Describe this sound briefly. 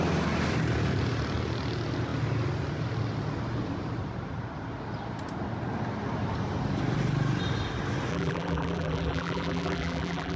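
Road traffic going by: a steady low rumble of engines.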